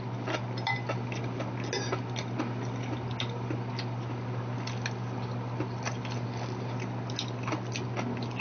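Metal spoon clinking and scraping against a ceramic bowl as rice is mixed and scooped, in irregular clinks about once a second, over a steady low hum.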